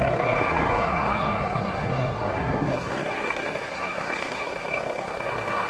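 Helicopter running with its rotor turning, a steady high whine over a low, pulsing chop, dipping slightly in loudness midway.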